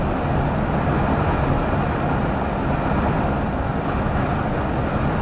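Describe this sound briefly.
Steady road and engine noise inside a lorry's cab at motorway cruising speed, an even mix of tyre noise and low engine drone that does not change.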